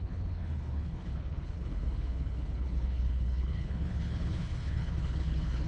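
Street traffic: vehicle engines running, with a motorcycle passing close by near the end.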